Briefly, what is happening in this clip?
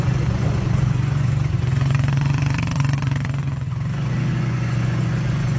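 ATV engine running steadily under load while the ATV wades through water about two feet deep, its front wheel churning and splashing the water.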